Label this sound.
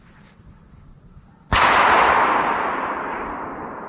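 shotgun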